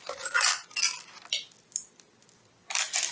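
Small metal hanging chain clinking and rattling as an acrylic pendant is handled: a few short clinks, a brief pause about one and a half seconds in, then a run of jingling near the end.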